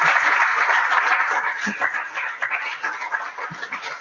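Audience applauding, the clapping thinning out about halfway through to a few scattered claps.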